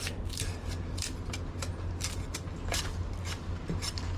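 Machete blade shaving and chopping along a hand-held sugarcane stalk: a run of short, sharp cuts, about three a second, at an uneven pace.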